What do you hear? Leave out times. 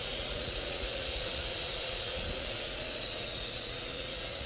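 Parrot AR.Drone 2.0 quadcopter hovering, its four motors and propellers making a steady whine whose pitch wavers slightly; it runs on freshly replaced propellers, gears, shafts and bearings. A few short low rumbles, like wind on the microphone, come and go.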